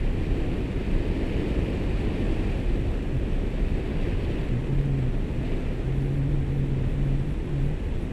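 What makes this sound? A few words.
wind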